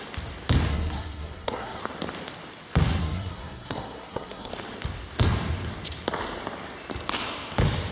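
Badminton footwork on a hall court: heavy lunge steps thudding on the sports floor four times, about every two and a half seconds, each ringing out in the big hall. Lighter sharp taps from shoes and racket contacts come between them.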